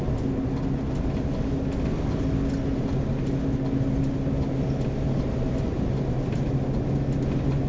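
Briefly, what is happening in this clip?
Heavy camper van's engine running steadily on the road, with road noise: a continuous low hum that holds steady throughout.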